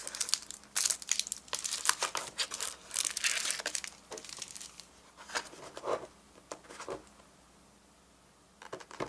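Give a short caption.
Plastic packaging crinkling and rustling as wrapped packets and film are handled and pulled from a plastic lunch box, in several spells with quiet gaps.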